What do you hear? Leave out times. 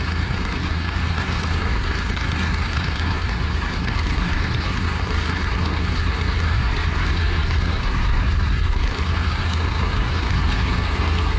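Ford 4100 tractor's three-cylinder diesel engine running steadily under load while pulling a plough.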